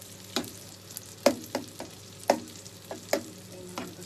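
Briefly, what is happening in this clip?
Metal ladle stirring a simmering white sauce with mushrooms in a nonstick frying pan, with irregular clinks and scrapes against the pan over a steady sizzle.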